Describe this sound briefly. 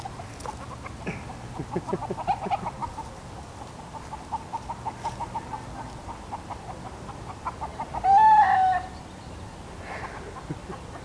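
A flock of free-roaming hens and roosters clucking, with short calls repeating throughout.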